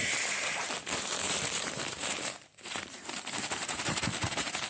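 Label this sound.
tissue paper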